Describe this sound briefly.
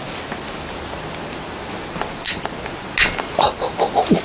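Steel hand tools clinking: a socket, extension bar and speed brace handled and clicked together. Scattered light clicks come first.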